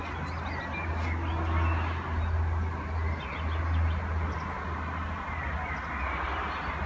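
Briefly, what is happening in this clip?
Birds chirping and calling in short scattered notes over a steady outdoor hiss.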